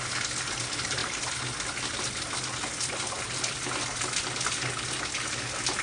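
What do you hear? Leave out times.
Rain falling on a window: a steady hiss with many small drop taps scattered through it.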